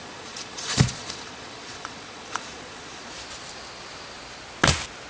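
Two sharp knocks of wood, about four seconds apart, as sticks and poles are handled, with a few faint clicks and rustling between them.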